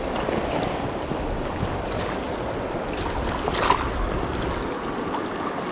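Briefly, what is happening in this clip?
Shallow mountain stream running over a rocky bed, a steady rush of water.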